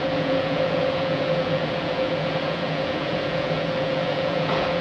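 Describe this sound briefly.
Electric locomotive humming steadily: one constant tone over an even background hiss.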